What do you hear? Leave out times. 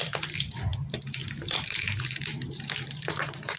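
Hands squeezing and rubbing a sticky white squishy filling between the palms and fingers, giving irregular wet crackles and sticky pops, over a low steady hum.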